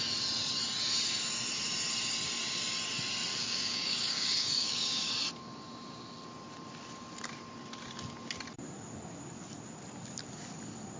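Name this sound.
spray can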